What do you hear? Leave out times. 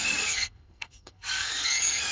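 Cordless drill with a paddle mixer stirring modified thinset mortar in a plastic bucket.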